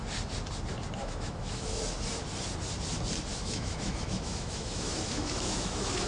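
Hands rubbing and smoothing a RESISTO self-adhered (peel-and-stick) sill membrane down onto the window sill, a run of quick, repeated swishing strokes.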